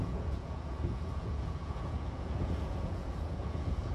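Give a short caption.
Running noise inside a moving Hankyu Kobe Line commuter train car: a steady rumble of wheels on rails with scattered knocks from the track.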